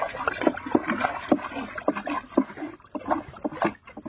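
A stick stirring chemical solution in a plastic bucket: water sloshing and splashing in quick, irregular strokes that thin out near the end.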